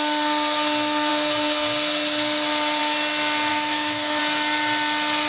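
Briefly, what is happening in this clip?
CNC router spindle running steadily while its bit carves a relief pattern into a wooden panel: an even, unchanging pitched whine over the rough noise of the cutter in the wood.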